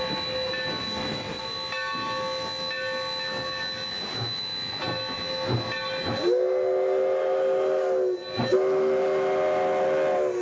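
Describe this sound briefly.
The bell of a Mikado steam locomotive ringing steadily, struck over and over as the engine moves.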